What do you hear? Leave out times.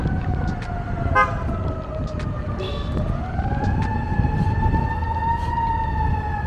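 Emergency-vehicle siren wailing.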